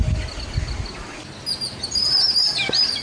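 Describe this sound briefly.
Small songbirds chirping: repeated high chirps.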